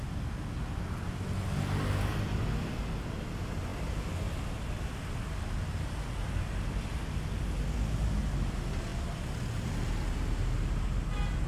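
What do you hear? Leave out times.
Heavy road traffic: vehicle engines running and vehicles passing close by.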